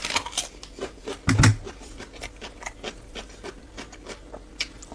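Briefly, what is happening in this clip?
Close-up eating sounds: crunchy bites of raw onion, wet chewing and the crackle of a hand squeezing rice and curry.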